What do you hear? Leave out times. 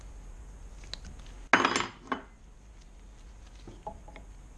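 Metal hand tools and small engine parts clinking and scraping on a workbench while the inspection caps on a Kawasaki KLR650 engine's side cover are taken off. Mostly scattered light clicks.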